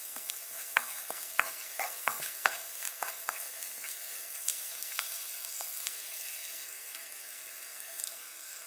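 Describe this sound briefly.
Oil sizzling in a nonstick wok as green onion and chili flakes fry, with a wooden spoon stirring and clicking against the pan.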